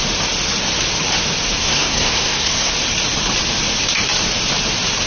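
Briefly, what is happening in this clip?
Heavy rain and hail falling in a thunderstorm.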